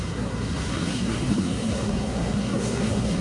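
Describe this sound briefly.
A motor running steadily nearby, a constant low hum under a faint hiss, with soft scraping as a straightedge is drawn through wet cement mortar.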